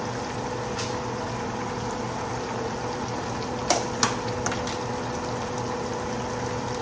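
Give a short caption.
Pork chops frying in hot oil in a skillet: a steady sizzle.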